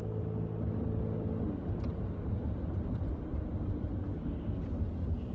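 Car engine and road rumble heard from inside the cabin while driving: a steady low drone whose engine note changes about one and a half seconds in.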